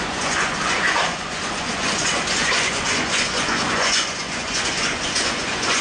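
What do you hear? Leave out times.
Kubota L4701 tractor's diesel engine running while the steel carport frame carried on its forks rattles and clanks continuously as it is moved.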